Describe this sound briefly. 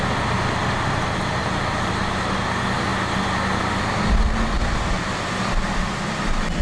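Diesel local train running, heard from inside the carriage.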